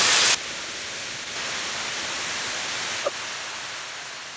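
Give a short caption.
Rushing water of a small jungle stream spilling over rocks.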